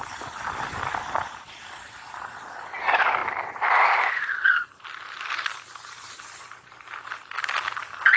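Wind and road noise on the microphone of a moving motorcycle, rising and falling unevenly, with a few louder swells.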